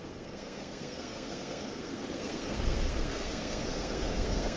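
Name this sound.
wind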